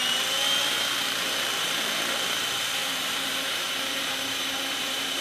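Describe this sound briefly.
Radio-controlled scale Robinson R22 helicopter spooling up.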